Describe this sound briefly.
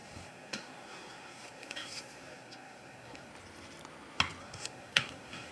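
Sharp little plastic clicks and taps from a smartphone's internal plastic cover and parts being pried loose and handled.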